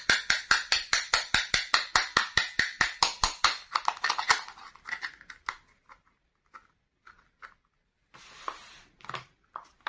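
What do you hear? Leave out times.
Fingers rubbing and scratching a clear plastic blister pack and small plastic toy dollhouse pieces.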